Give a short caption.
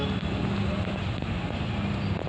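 Small dog playing with a plush toy right against the phone: a steady low rumble of fur and toy rubbing on the microphone.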